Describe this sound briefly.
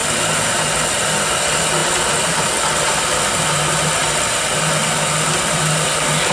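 MOD-t 3D printer printing: its motors drive the print bed back and forth under the extruder, giving a quiet, steady mechanical hum whose low tones shift as the moves change.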